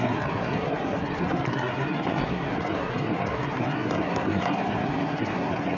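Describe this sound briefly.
Steady drone inside a semi-truck's cab at highway speed: the diesel engine running and the tyres hissing on wet pavement.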